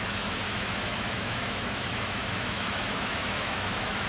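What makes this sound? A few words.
rain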